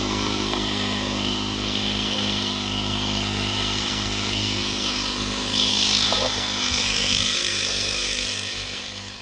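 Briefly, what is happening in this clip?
Small engine of an orchard spray pump running steadily.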